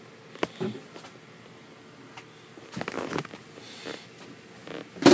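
A few scattered soft knocks and rustles in a small furnished cabin, the loudest about five seconds in.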